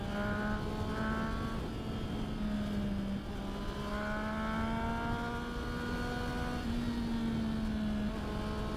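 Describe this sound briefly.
Triumph Street Triple's inline-three engine running at steady cruising speed, its pitch rising and dipping a little with the throttle, under constant wind rush on the helmet microphone.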